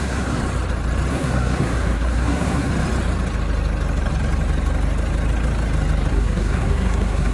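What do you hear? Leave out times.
Forklift engine running steadily with a deep drone while it holds a load.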